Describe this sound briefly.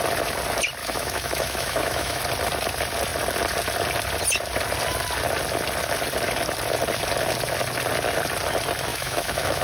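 Heavy rain pouring steadily onto leaves, wood and wet ground, a constant hiss with a few sharp taps of drops landing close by.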